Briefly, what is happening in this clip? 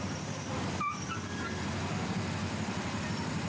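Small gasoline engines of Autopia ride cars idling and creeping forward in a queue, a steady low running sound.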